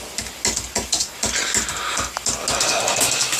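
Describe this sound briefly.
Typing on a slim computer keyboard with low-profile white keys: quick, irregular runs of light key clicks, denser in some stretches than others.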